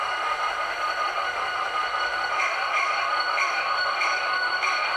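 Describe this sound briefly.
Model diesel locomotive's onboard sound playing a running diesel engine through a small speaker as the model train passes.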